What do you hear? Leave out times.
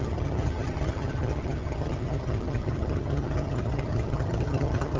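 Small narrow-gauge diesel locomotive running with a rapid, even engine beat that grows louder as it comes near.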